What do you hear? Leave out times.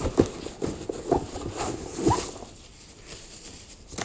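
Fabric backpack being handled and wiped out with a tissue.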